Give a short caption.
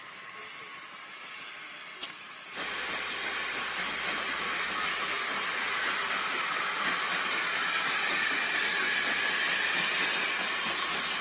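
Steam locomotive venting steam.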